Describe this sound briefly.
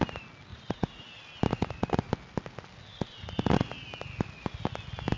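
Fireworks display.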